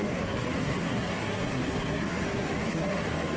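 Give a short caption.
Bristell NG5 ultralight's piston engine and propeller in steady cruise, heard inside the cabin: a loud, unchanging drone with a low hum over a rushing hiss.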